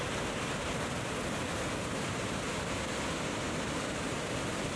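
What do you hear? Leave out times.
Waterfall.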